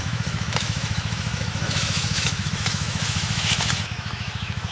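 Goat grazing in dry leaf litter, its mouth and hooves making scattered rustles and crackles, over a steady low motor hum. A short bird chirp comes near the end.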